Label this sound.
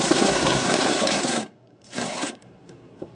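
ratchet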